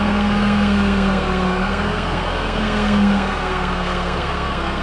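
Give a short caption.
Backhoe's diesel engine running steadily near idle, its note shifting up and down a few times as the arm and bucket are worked.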